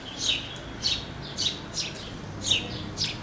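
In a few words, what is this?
bird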